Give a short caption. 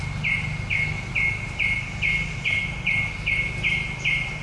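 Bird calling: repeated loud notes that slide down in pitch.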